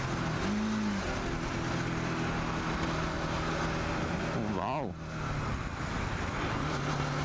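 Motorcycle engine running steadily under way in traffic, under loud road and wind noise. A short tone sounds about half a second in, and a brief wavering pitched sound comes about halfway through.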